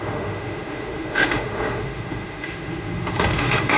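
Vinyl electrical tape being pulled off its roll and wrapped by hand, crackling as it peels. Near the end there is a sharp knock as the roll is set down on the wooden table.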